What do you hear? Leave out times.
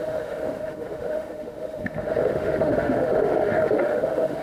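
A scuba diver's exhaled bubbles from the regulator, heard underwater.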